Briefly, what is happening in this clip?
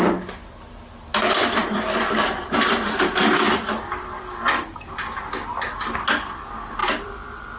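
VHS cassette being handled and pushed into a Samsung SV-221X VCR, the deck's loading mechanism drawing it in and threading the tape with a run of plastic clicks and mechanical clunks.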